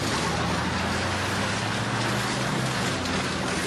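Steady mechanical running noise with a low hum, like a motor or engine running.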